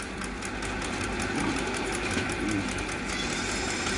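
Homemade magnet flywheel generator spinning after a hand start: a steady mechanical whir with a rapid, even ticking.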